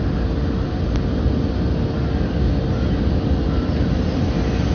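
Steady low outdoor rumble with a faint constant hum, and a single short click about a second in.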